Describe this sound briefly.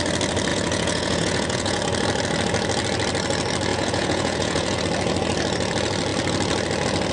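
Top Sportsman drag race car engines running loudly and steadily.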